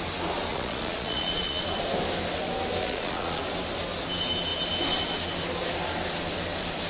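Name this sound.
sandpaper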